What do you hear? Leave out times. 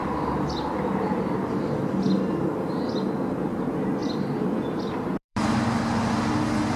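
Distant jet engine noise from a four-engine Airbus A380, with Rolls-Royce Trent 900 engines, flying past: a steady, even rumble.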